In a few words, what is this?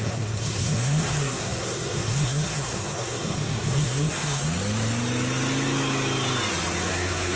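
jeep engine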